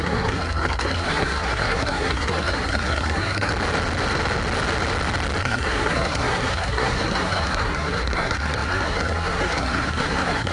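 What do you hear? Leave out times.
Touring motorcycle cruising steadily at highway speed: a constant engine drone mixed with wind rush and road noise on the bike-mounted microphone.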